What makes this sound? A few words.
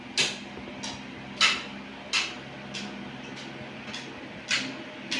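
clicks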